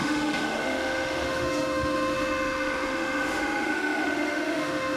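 Steady electric hum from shop machinery, several even tones held without change, with a few faint ticks.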